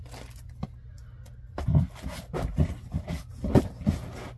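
Comic books in plastic bags being handled and shuffled, giving a string of irregular crinkles and light knocks that start about two seconds in, over a steady low room hum.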